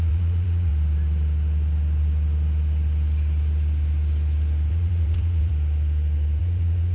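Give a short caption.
A steady, low-pitched mechanical drone, like an engine running at a constant speed, holding unchanged throughout.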